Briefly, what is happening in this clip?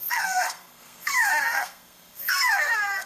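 Pomeranian puppy whimpering.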